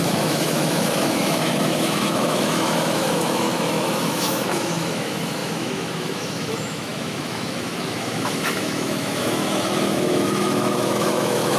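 Steady motor-vehicle traffic noise with a low engine hum, swelling a little near the end, and two faint clicks.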